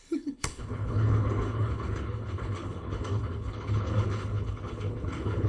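Roller coaster train climbing its chain lift hill: a steady low rumble from the lift chain and track, with faint clatter, starting just after a sharp click about half a second in.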